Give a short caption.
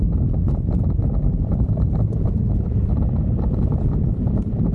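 Electric scooter rolling over a tiled pavement: a steady low rumble with rapid, irregular clicks and rattles as the small wheels cross the tile joints.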